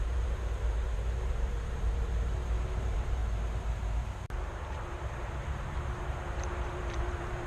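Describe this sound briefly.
Wind buffeting the microphone outdoors.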